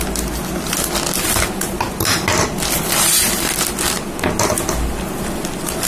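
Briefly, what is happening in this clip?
Plastic courier mailer crinkling and rustling as it is cut open with scissors and pulled apart, with a few sharp snips and clicks along the way.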